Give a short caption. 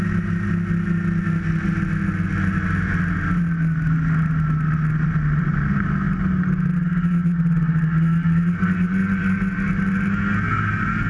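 Snowmobile engine running under way at cruising speed, its pitch sagging and climbing slowly a few times with the throttle, with a higher whine running along above it.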